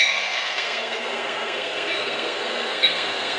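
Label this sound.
model train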